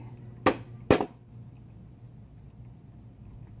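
Two sharp metal-on-metal hammer strikes, about half a second apart, from a ball-peen hammer tapping a twisted tool-steel bar on the bench vise to straighten a slight wave out of it.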